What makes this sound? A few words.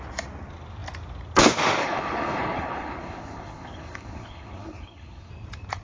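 gunshot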